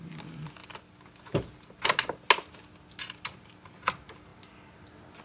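Scattered clicks of computer keyboard keys being pressed, about eight in all, with a quick run of four about one and a half seconds in.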